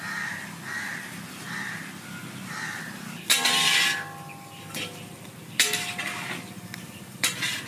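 A crow cawing about five times in a row. Then a metal ladle scrapes and strikes a large iron kadai of frying chicken, with ringing clangs about three and a half and five and a half seconds in.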